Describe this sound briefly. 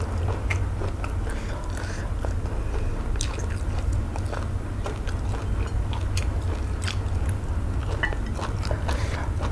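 Close-miked eating by hand: chewing and wet mouth clicks, with fingers squishing eba in okro-melon soup, over a steady low hum.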